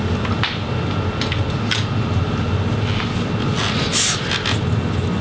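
A few light clicks and rustles of hands handling a disassembled laptop's bare palm rest assembly, over a steady low hum.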